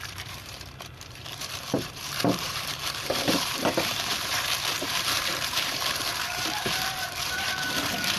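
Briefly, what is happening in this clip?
Plastic-gloved hand squishing and stirring a liquid marinade with garlic and herbs in a stainless steel bowl: wet squelching and plastic crinkling.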